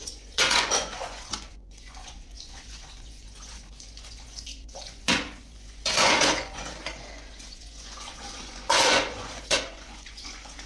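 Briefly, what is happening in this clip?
Dishes being washed by hand at a sink: stainless steel bowls, a ladle, glasses and spoons clanking and clattering as they are set down on a steel tray.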